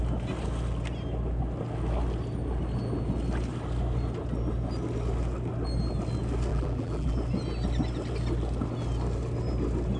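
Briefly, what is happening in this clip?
Sportfishing boat's engine running with a steady, low, pulsing drone, with faint short high chirps now and then above it.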